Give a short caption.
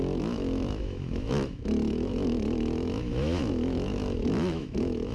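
Yamaha WR250F's single-cylinder four-stroke engine revving up and down again and again as the bike is ridden hard along a rough dirt trail, heard close up from the rider's helmet. Frequent knocks and clatter from the bike over the bumps run through it.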